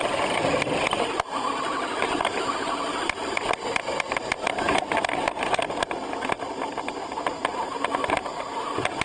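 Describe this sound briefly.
Axial SCX10 Honcho 1/10-scale electric RC crawler driving over rough dirt and rocks, heard from a camera mounted on the truck: a running motor-and-gear sound under a dense clatter of knocks and rattles from the chassis.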